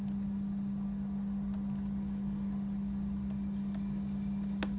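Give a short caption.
Steady low electrical hum with a rumble beneath it, and a few faint clicks from the computer's mouse or keyboard as text is nudged into place.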